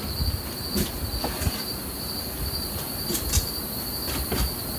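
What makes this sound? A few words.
broom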